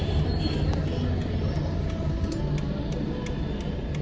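Steady low rumble of a car driving in traffic, engine and road noise heard from inside the cabin.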